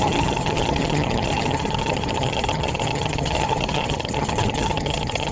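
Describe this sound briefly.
Wind rushing over the bike-mounted camera's microphone, mixed with the rattle and tyre rumble of a mountain bike rolling fast over a bumpy dirt trail, with many small knocks from the bumps.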